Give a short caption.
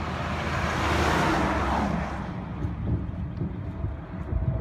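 Highway traffic passing close by.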